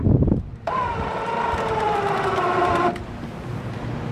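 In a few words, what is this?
motor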